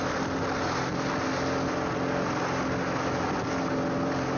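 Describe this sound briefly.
Motorboat engine running at a steady speed as the boat moves over the sea, with a constant rush of water and wind.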